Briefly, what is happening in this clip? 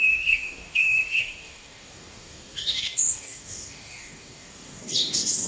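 Black-capped chickadee calling.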